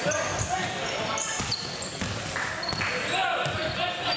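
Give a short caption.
Basketball game in a large gym hall: the ball bouncing on the wooden court amid players' voices calling out, with the echo of the big hall.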